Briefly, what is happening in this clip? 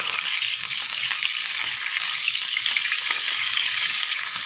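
Marinated beef strips frying in hot oil in a nonstick pan: a sizzle that starts at once as the meat goes in, with small pops throughout.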